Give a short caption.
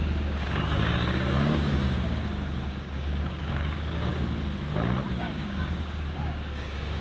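Engines of off-road 4x4 trucks revving hard under load in mud, pitch climbing and falling again and again. The sound comes in three separate takes, each cut off abruptly. The last take settles into a steady low running note with a couple of short revs.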